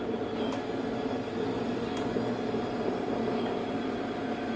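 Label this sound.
wick machine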